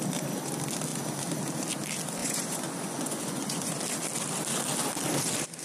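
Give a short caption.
Steady rushing of wind over the microphone, with tyre rumble from a KingSong 16S electric unicycle riding over paving.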